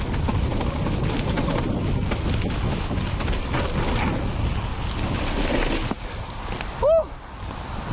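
Wind buffeting the microphone and a mountain bike's tyres rumbling over a muddy trail at speed, with knocks and rattles from the bumps. It eases briefly about two-thirds through, when there is one short squeak that rises and falls in pitch.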